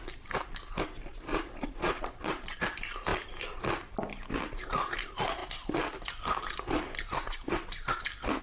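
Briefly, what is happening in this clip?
Soft frozen green barley ice balls being bitten and chewed: a dense, continuous run of small crisp crunches as the frosty ice breaks in the mouth.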